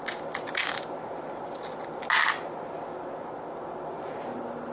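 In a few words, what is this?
knife on shell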